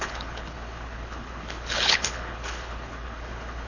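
Release paper being peeled off foam adhesive strips on the back of a cardstock panel: a soft, scratchy rustle about one and a half seconds in, among a few faint clicks of paper handling.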